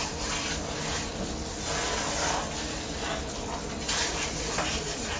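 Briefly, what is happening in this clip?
Flour roux cooking in a skillet, sizzling softly while a wooden spoon steadily stirs and scrapes through it, with two light knocks of the spoon against the pan, over a steady low hum. The flour is being cooked out and darkening.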